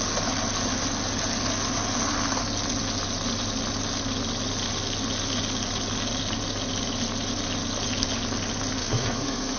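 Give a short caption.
Chopped garlic, onion, tomato and peppers sizzling in hot oil in a nonstick pan, stirred with a plastic slotted spatula.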